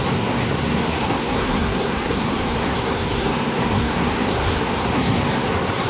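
Steady rush of small waterfalls and a flowing stream, with a few faint clicks.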